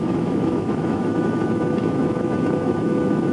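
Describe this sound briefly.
Steady cabin noise inside an Airbus A320 in flight: the drone of the engines and rushing airflow, with a few faint steady tones above it.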